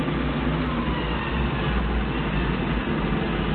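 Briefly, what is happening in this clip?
Doosan 4.5-ton forklift's engine running steadily as the forklift drives along a road, a low drone heard through a dashcam's muffled microphone.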